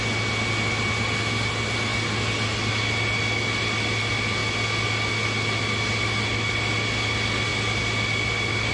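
Fire engine's engine and fire pump running steadily under load, pumping a 2.25-inch hose line at about 90 psi, with a steady low hum and a thin high whine over it.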